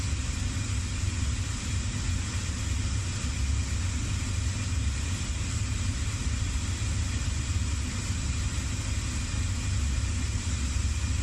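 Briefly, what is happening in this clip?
Shoe finishing machine running with a steady low hum, its spinning sanding wheel grinding a leather sole's edge flush as the sole is pressed against it.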